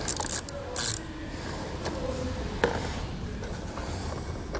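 Ratchet wrench with a 12 mm socket loosening a nut on a car battery terminal stud: two short bursts of ratchet clicking in the first second and a half, then a single knock about three seconds in.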